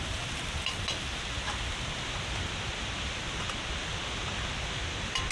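Hot mustard oil sizzling steadily in a wok of freshly fried soya chunks. A metal spatula clinks sharply against the pan twice about half a second in, and a few times more near the end, as the chunks are scooped out.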